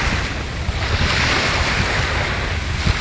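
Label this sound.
waves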